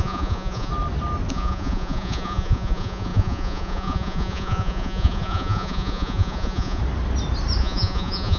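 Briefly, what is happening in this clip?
Mobile phone keypad beeping as buttons are pressed.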